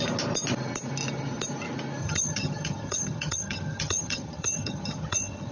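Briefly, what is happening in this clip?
A steel punch held in the bore of a truck's rear wheel hub is struck again and again with a hammer.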